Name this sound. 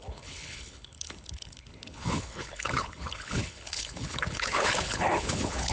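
animal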